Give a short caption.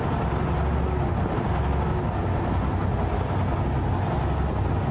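Khlong Saen Saep canal express boat's diesel engine running loud and steady while the boat is under way, with a faint high whine that wavers up and down in pitch.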